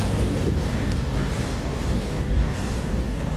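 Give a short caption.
Car driving, heard from inside the cabin: a steady low rumble of engine and road noise, with wind buffeting on the microphone.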